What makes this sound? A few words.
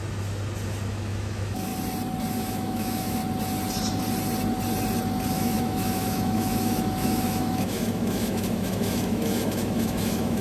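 laser engraver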